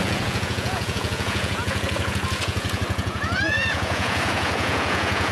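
A small engine running steadily with a rapid, even chugging beat, with a short rising-then-falling vocal call over it about three seconds in.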